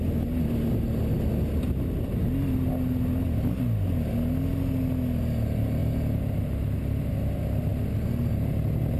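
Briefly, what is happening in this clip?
Motorcycle engine running under way, heard from the bike itself with wind rushing past.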